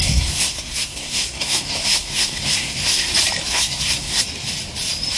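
Broom sweeping dry debris over rough ground in quick, even strokes, about three a second.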